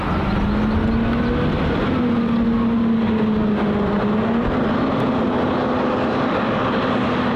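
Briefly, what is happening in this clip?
2010 Spartan Metrostar fire engine's diesel engine running as the truck drives past.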